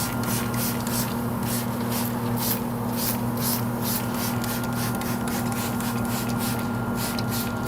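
Hand trigger spray bottle spritzing a pork butt in a pellet smoker: quick hissing squirts, about three a second, over a steady low hum.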